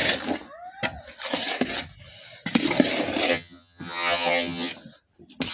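Long metal spatula scraping and stirring thick halwa paste in a large iron kadhai, in repeated scraping strokes about a second long with short pauses between.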